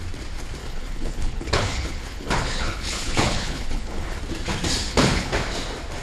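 Footwork drill: feet stepping and shuffling on a gym floor, with irregular sharp thuds about once or twice a second.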